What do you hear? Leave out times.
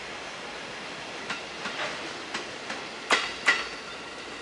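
A Musashino Line 205 series electric train rolling past, its wheels clicking over rail joints in repeated clusters of two to four sharp clicks.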